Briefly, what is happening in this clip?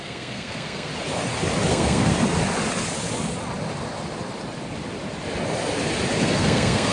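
Black Sea waves breaking on the shore.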